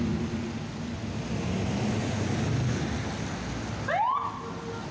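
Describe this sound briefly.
A line of vintage cars driving past with their engines running.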